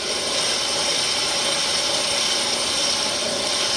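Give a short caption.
Angle grinder with a brand-new Star Cup wheel grinding paint off a steel plate, running steadily under load as the wheel is worked across the metal.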